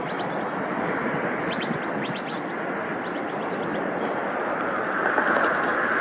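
Short bird chirps, several in quick sequence, over a steady background hiss that swells slightly in the last couple of seconds, with one sharp click near the end.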